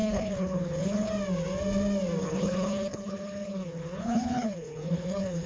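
FPV quadcopter's motors and propellers whining, the pitch rising and falling about once a second with the throttle and climbing highest about four seconds in.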